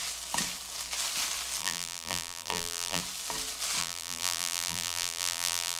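Damp, rehydrated bracken fern stems sizzling in hot oil in a nonstick pan as they are stir-fried with a wooden spatula and chopsticks. A steady hiss, broken by irregular taps and scrapes of the utensils against the pan a few times a second.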